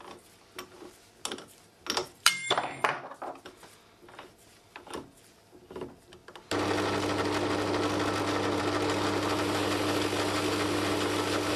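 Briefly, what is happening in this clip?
Clicks and knocks as a nail is fitted into a drill press's keyed chuck and tightened.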